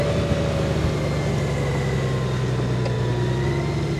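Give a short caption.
2021 Honda Gold Wing DCT's flat-six engine running under the rider.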